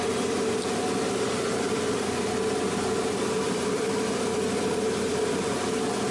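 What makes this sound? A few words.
surface grinder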